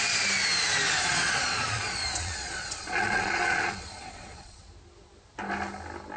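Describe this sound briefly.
Small fruit-juicer electric motor run through a drill's variable-speed trigger switch.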